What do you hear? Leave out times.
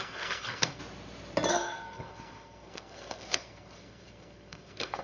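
Baking paper crinkling and rustling as it is peeled open from a chilled block of cookie dough, in several separate bursts. Light knocks come in between as the dough block is handled and set down on a stainless steel worktop.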